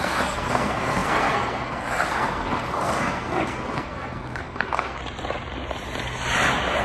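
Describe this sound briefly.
Hockey skate blades carving and scraping on rink ice as a player stickhandles a puck, the scraping swelling and fading with each stride and turn, with a few sharp clicks of stick and puck.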